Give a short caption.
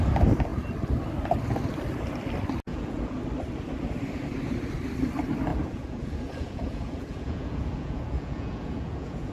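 City street ambience.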